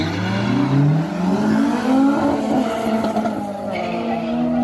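Drag-racing cars launching from the start line: engines revving hard and rising in pitch, dropping back at a couple of gear changes, then holding a steady note as the cars pull away down the strip, with tyre squeal at the launch.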